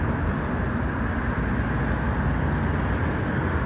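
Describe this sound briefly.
Road traffic dominated by heavy diesel trucks with semi-trailers passing: a low, steady engine drone over tyre noise.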